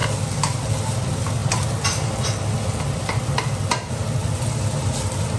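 Wooden spatula stirring and scraping fried rice in a hot nonstick wok, with irregular scrapes and taps over a sizzle. A steady low hum runs underneath.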